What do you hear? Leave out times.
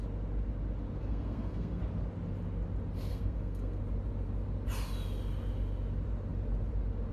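Engine and road noise inside a moving van's cabin.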